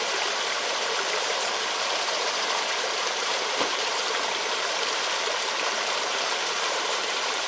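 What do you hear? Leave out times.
Small stream of water running steadily with a constant trickling hiss, with a few brief sharper drips here and there.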